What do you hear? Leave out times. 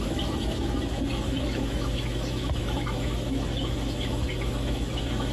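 Water trickling and dripping steadily in a saltwater reef aquarium's circulation, over a low steady hum.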